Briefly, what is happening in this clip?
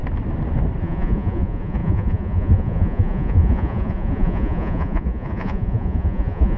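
Wind buffeting a jumper's camera microphone during a parachute descent under an open canopy: a loud, steady rush with a few sharp flaps or clicks.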